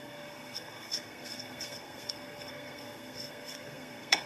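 A few soft clicks and taps of a silicone spatula against a plate as spices are scraped onto mashed potatoes, over a steady low hiss with a faint hum.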